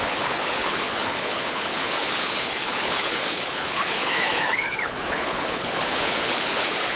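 Gentle surf washing up the sand and running back at the shoreline: a steady rush of water.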